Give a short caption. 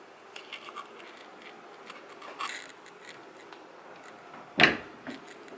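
Wooden sliding closet door being handled and slid open: scattered small clicks and scraping.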